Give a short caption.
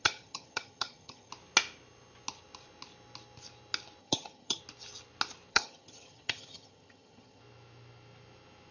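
A quick, irregular run of sharp clicks and taps from a kitchen utensil knocking against the cake dish while thick condensed-milk topping is spread.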